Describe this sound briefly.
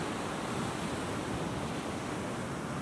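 Atlantic Ocean surf on a sandy beach: a constant wash of breaking waves.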